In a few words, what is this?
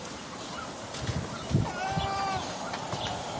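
animal call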